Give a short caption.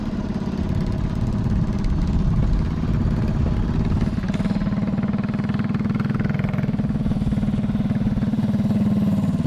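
Tillotson 212 stage 1 single-cylinder engine on a Rascal mini bike, running for the first time since the build and still being broken in, as the bike is ridden. Its pitch rises and falls several times with the throttle.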